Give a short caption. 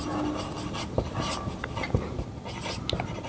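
Marker pen writing on a whiteboard: faint, irregular scratches and light taps of the felt tip.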